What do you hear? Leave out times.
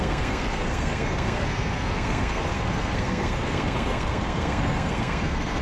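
Express passenger train running at speed, heard from an open coach doorway: a steady rumble of wheels on the track throughout.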